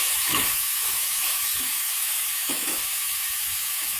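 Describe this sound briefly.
Mixed vegetables sizzling steadily in hot oil in a pressure cooker pan as a spoon stirs them, the spoon clicking and scraping against the pan a few times.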